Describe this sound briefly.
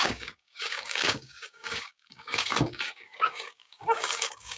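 Bubble wrap crinkling and rustling in irregular bursts as hands pull and peel it off a cardboard box.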